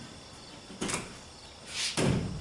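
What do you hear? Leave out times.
Wooden knocks and thumps as long wooden props and boards are set and wedged against the roof frames inside the hollow box body of the truck: a few single knocks.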